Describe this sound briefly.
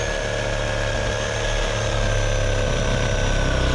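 Chicago Electric reciprocating saw cutting through a weathered wooden post, the motor whining steadily under load.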